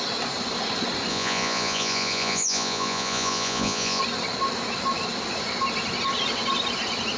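Insect and cricket chorus in a tropical forest clearing: a steady faint hiss and high trill with a regular high pip a couple of times a second. About two and a half seconds in there is one short, sharp falling whistle, the loudest sound.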